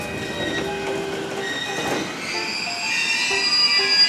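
Electric commuter train running on the rails, with high squealing tones from the wheels over a steady rumble. The sound starts abruptly, and the high tones grow stronger near the end.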